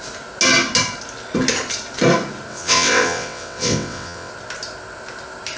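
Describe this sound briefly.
Metal ladle knocking and clinking against a stainless steel stockpot and a porcelain bowl while soup is ladled out.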